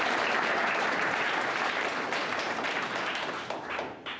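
Audience applauding steadily, then dying away near the end into a few last claps.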